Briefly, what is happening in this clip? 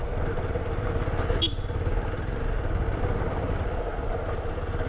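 TVS Apache RTR 160 BS6's single-cylinder engine running steadily at about 30 km/h on a rough dirt road, with a constant low rumble.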